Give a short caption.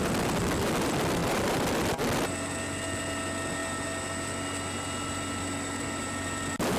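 CH-53E Super Stallion heavy-lift helicopter in flight; its three turboshaft engines, gearbox and rotors run continuously. The sound changes abruptly several times, switching between a dense, even rushing noise and a steady whine made of several distinct tones, including a high one.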